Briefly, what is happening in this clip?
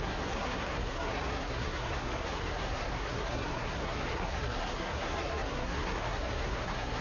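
Stream water rushing over rocks: a steady, loud wash with a heavy low rumble.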